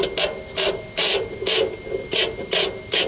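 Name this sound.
MIG welder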